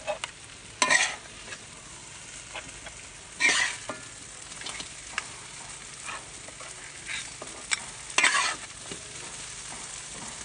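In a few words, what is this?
stir-frying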